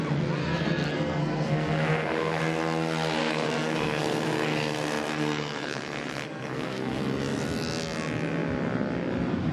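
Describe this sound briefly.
Several racing motorcycles run hard past the track side in a group, their engines revving. The pitch climbs and falls back repeatedly as they accelerate down the straights and ease off for the corners.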